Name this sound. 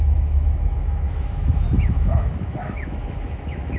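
diesel locomotive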